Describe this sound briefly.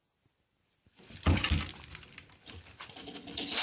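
Yorkshire terrier's paws scraping and bumping against the glass front and cabinet of a terrarium, in irregular bouts.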